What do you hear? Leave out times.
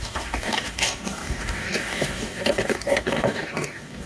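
Hands removing the plastic fuel filler cap under the seat of a Honda Dio ZX scooter: scattered plastic clicks and knocks.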